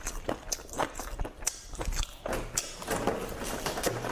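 A person chewing a mouthful of soft meat-filled bun, with a run of irregular mouth clicks and smacks.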